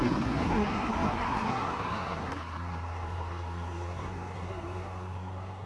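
Ambulance engine running with a steady low hum, louder in the first couple of seconds as it moves off and then easing to a quieter, even level.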